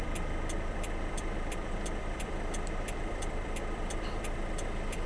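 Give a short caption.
Engines idling steadily with a light, fast ticking running through the hum.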